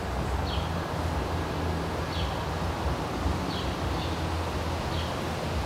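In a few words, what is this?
bird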